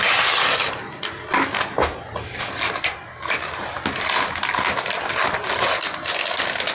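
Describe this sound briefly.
Plastic wrapping of a poster package being torn open, crinkling with many sharp crackles.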